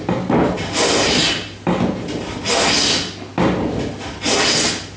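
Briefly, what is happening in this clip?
Hand plane cutting shavings from a wooden board.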